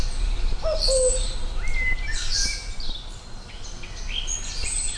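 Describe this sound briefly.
Several songbirds singing overlapping high, quick phrases, with a low two-note call.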